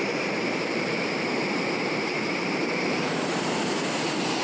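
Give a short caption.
Steady rushing of a cruise ship's churning wake below the stern, mixed with wind on the open deck.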